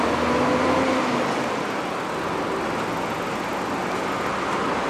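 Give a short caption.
Steady city traffic noise with a diesel city bus's engine pulling away.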